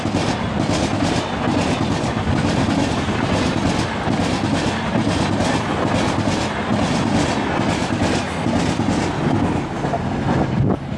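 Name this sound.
passenger train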